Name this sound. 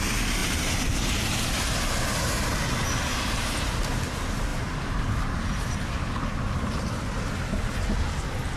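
car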